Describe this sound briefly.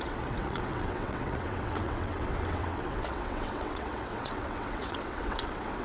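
Close-miked eating: wet chewing and lip smacking of rice and egg curry eaten by hand, with many small sharp mouth clicks throughout and the squish of fingers mixing the rice.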